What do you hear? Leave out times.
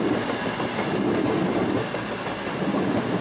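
A train running past on the rails, with knocks from the wheels over the track.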